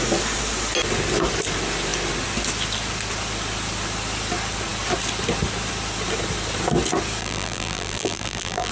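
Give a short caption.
Hammer driving a chisel into the old copper windings of a water-turbine generator's cast-iron stator housing: many sharp metal strikes in irregular runs, quick in places, with pauses between.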